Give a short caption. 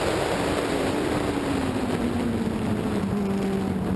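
F1 racing sidecar's engine running hard, heard onboard over heavy wind and road noise.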